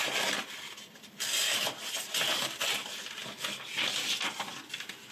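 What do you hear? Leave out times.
Short rubbing, scraping strokes of a kitchen knife blade. A few scattered clicks come first.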